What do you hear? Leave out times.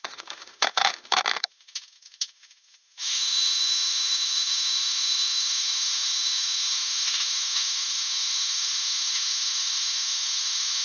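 A workshop vacuum cleaner runs steadily as its floor nozzle is drawn over a concrete floor, a even hiss with a thin high whine on top.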